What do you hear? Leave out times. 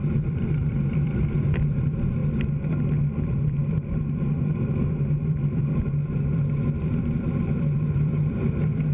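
Steady, loud rumble of wind and road noise on a bicycle-mounted action camera riding fast, with a few sharp clicks from bumps in the road.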